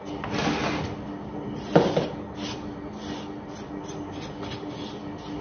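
A dry paintbrush sweeping dust off the insides of an opened laser printer in a series of short, scratchy strokes, with one louder knock about one and a half seconds in.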